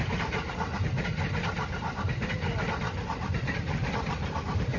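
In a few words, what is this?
electric train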